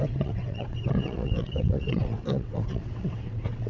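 A sow and her young piglets grunting in short, repeated grunts, with a few brief high squeaks from the piglets between about one and two seconds in.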